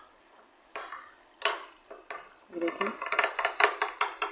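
Metal spoon beating gram flour (besan) batter in a glass bowl, clinking against the glass to break up lumps: a few single taps at first, then a quick run of clinks, several a second, through the second half.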